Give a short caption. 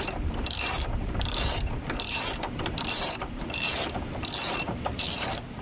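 Socket ratchet with a 10 mm socket clicking as it is worked back and forth, loosening the screws that hold a side mirror on a door.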